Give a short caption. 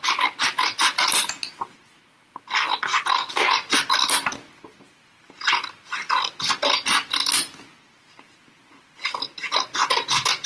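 Scissors cutting paper: about seven short runs of quick snips with brief pauses between them, each run ending on a sharper snip.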